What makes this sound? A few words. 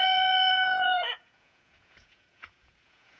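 rooster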